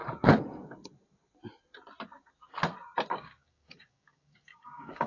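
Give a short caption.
Hand mixer's motor and plastic casing parts being handled and knocked on a workbench during disassembly: a string of knocks and clicks.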